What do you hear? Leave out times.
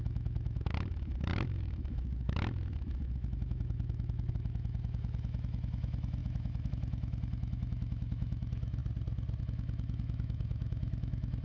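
2008 Harley-Davidson Ultra Classic Electric Glide's Twin Cam 96 V-twin running steadily at idle through Crusher mufflers.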